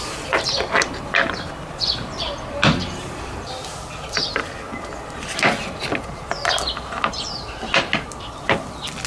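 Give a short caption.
Plastic and wooden marble-run track pieces and plastic block supports being handled and set down on a deck: a series of irregular sharp clicks and clacks.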